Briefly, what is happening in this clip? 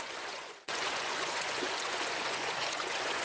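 Shallow creek running over rocks: a steady, even rush of water.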